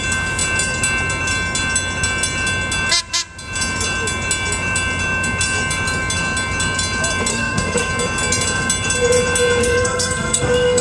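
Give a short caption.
Grade-crossing warning bells ringing steadily as a vintage PCC streetcar approaches.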